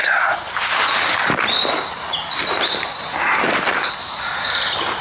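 Songbirds singing, with repeated high chirps and trills throughout. Over them, rustling of a backpack and clothing as the pack is lifted and set down, loudest near the end, with a couple of light knocks.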